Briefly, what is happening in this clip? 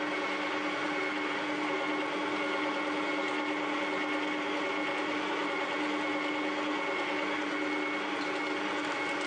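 Electric meat grinder running steadily, its motor and gears giving a constant hum with a steady whine while minced meat is pushed through the grinding plate.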